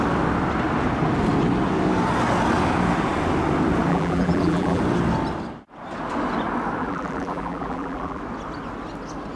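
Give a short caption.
Tosaden streetcar running along its street track: steady running noise with a low rumble.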